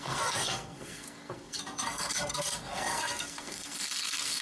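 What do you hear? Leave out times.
An omelet sizzling in a seasoned omelet pan while a metal spatula scrapes along the pan under it in short irregular strokes.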